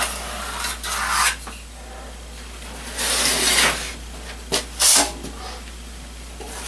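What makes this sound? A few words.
drywall knife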